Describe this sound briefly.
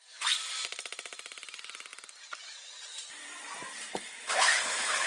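Valve guides being knocked out of a heated cylinder head with a hammering power tool.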